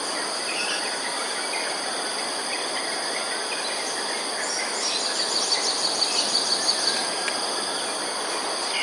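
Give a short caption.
Outdoor dawn ambience: crickets or other insects hold several steady high-pitched drones over a low background rush, with scattered small bird chirps.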